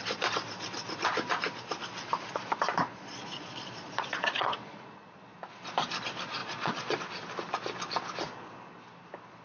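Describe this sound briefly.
Steel wire brush scrubbed back and forth over a bicycle saddle's metal rails to scour off surface rust.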